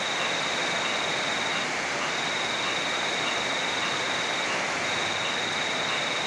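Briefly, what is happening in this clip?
Heavy rain with rushing river water: a steady, even hiss. A thin high whine comes and goes in short runs over it throughout.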